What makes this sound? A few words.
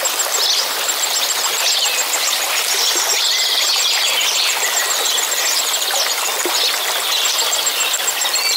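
frying food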